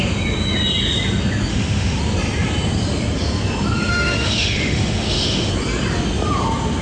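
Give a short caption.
Aviary birds giving scattered short chirps and whistles, several different calls at different pitches, over a steady low background hum.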